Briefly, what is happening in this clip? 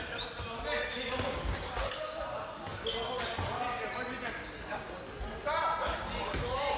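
Floorball game in an indoor sports hall: players shouting, with the clack of sticks and the plastic ball on the hard floor.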